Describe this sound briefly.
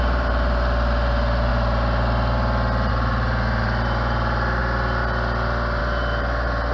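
Genie articulating boom lift's engine running steadily while its hydraulic boom and platform are moved.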